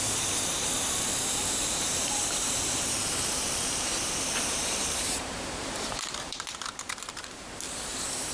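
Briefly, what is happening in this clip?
Aerosol spray-paint can hissing steadily as paint is sprayed.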